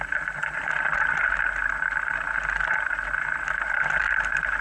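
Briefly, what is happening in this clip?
Mountain bike riding over a rough dirt track, heard close up.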